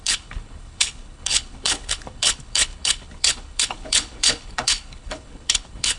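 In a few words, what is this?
vegetable peeler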